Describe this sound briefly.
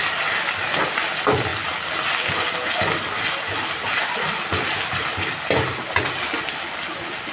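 Sliced onions, green chillies and bay leaves sizzling in hot oil in a wok as a spatula stirs them, with a few sharp clicks of the spatula knocking against the pan.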